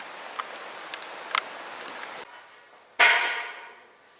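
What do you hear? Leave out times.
Rain falling on a city street: a steady hiss with scattered drops ticking sharply.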